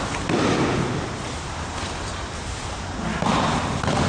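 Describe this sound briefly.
Aikido breakfalls: bodies and hands slapping down onto the foam mat as attackers are thrown. About six sharp slaps.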